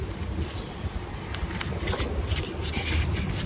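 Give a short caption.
A small bird calling.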